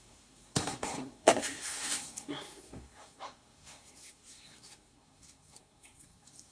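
Handling noise of a round aluminium baking tray of stove-baked potatoes: a burst of knocks and scrapes in the first half, then faint rustling and soft ticks as a baked potato is picked up and broken open by hand.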